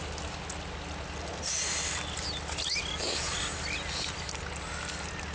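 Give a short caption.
Hands scooping in wet mud.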